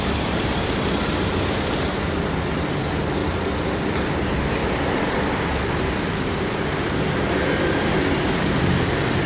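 Steady low rumble of a heavy vehicle, running at an even level.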